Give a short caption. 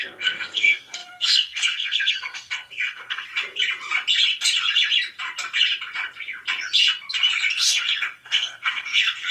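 Pet budgerigars chattering nonstop, a dense stream of short chirps and sharp squawks with only brief lulls.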